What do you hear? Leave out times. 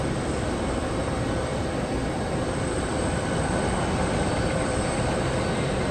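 Steady jet engine noise from an arriving Airbus A330-200 airliner, even in loudness throughout.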